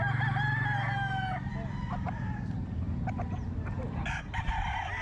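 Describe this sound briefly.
Roosters crowing.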